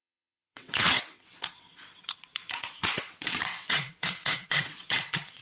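A series of sharp clicks or knocks: one louder, longer knock about half a second in, then a quick, irregular run of clicks, a few a second, that stops about two-thirds of the way through.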